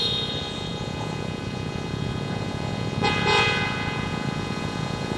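Two short, steady-pitched horn toots, one just after the start and a louder one about three seconds in, over a faint low background rumble.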